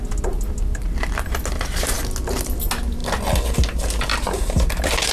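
Paper banknotes and a clear plastic binder pouch being handled, crinkling and rustling with many small clicks. There is a louder rustle near the end.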